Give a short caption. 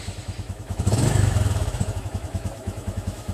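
Honda RS125 fi's single-cylinder four-stroke engine starting on the electric starter and catching at once.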